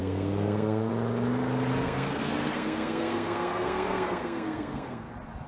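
Ford E-350 Econoline van's V10 engine revving up hard as the van pulls away. The pitch jumps at the start, climbs steadily for about five seconds, then drops and fades with distance before cutting off suddenly near the end.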